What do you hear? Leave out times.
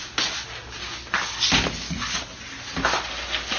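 A few soft knocks and shuffling sounds from handling a plastic bowl of dry pinto beans.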